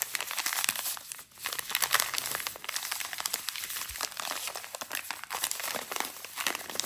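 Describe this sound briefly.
Plastic snack packets crinkling and tearing under thin plastic-gloved hands.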